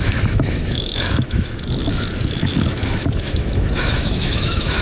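Spinning reel being cranked against a hooked fish, its gears and mechanism ticking rapidly under load, over a steady low rumble and hiss.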